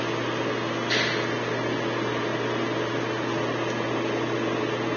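A steady low electrical hum of a running appliance in a small room, with a brief rustle about a second in.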